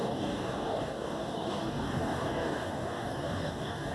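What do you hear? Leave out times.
Automatic car wash air dryer blowers running, a steady rush of air blasting onto the car, heard from inside the cabin as it exits the wash bay.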